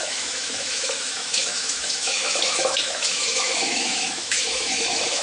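Tap water running into a bathroom sink, with uneven splashing as the face is rinsed after a wet shave.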